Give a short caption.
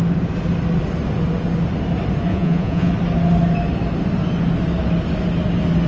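Steady rumble of a subway train heard in the station but out of sight, pulsing gently.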